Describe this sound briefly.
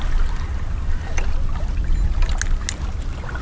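Wind rumbling on the microphone over small waves lapping at the shoreline.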